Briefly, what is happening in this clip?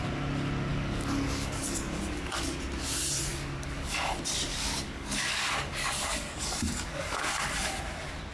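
A4 printer paper being folded by hand on a table: faint rustling and sliding strokes as the folds are creased and pressed flat.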